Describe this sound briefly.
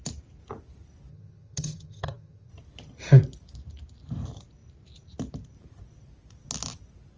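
Scattered light metallic clicks and clinks, about a dozen spread out, as small loose balls are handled and set into a PillBug fidget toy's body.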